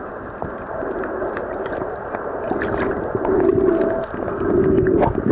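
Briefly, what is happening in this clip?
Muffled underwater sound picked up by a submerged camera: a low hum that swells and fades several times, with scattered faint clicks and crackles.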